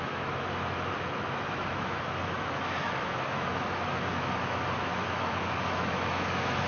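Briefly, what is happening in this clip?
Loram rail grinder train grinding the rails as it approaches and passes: a steady hiss of grinding stones on the rail over the low hum of its diesel engines.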